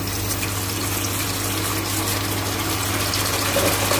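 Minced meat sizzling steadily as it fries in oil in a frying pan, with a low steady hum underneath.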